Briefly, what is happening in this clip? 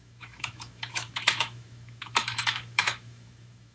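Computer keyboard typing: keystrokes clicking in short, irregular bursts with brief pauses between them as a word is typed.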